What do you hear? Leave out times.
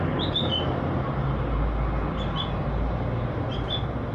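Sparrows chirping.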